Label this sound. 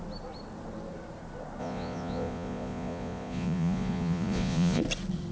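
bird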